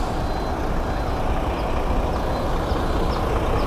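Heavy truck's diesel engine idling: a steady low rumble.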